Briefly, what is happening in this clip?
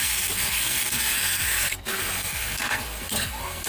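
Raw chicken pieces sizzling in hot oil in an aluminium wok while a metal spatula scrapes and knocks against the pan, turning them to sear with the garlic and onion.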